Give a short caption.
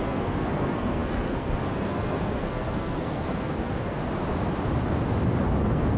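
Surf breaking on a sandy beach: a steady rush of waves with wind on the microphone.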